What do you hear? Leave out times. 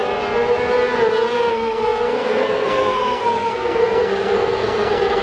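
Racing motorcycles running at high revs on the circuit, several engines overlapping, their pitches wavering up and down as they go by.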